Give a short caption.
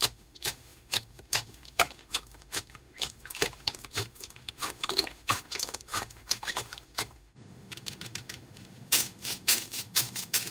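Hands pressing and kneading slime, making rapid sticky clicks and pops.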